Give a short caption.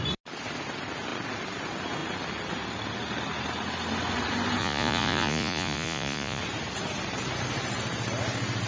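Street traffic on a wet road: motorcycles, scooters and cars passing with a low engine hum over a steady hiss of tyres on wet asphalt.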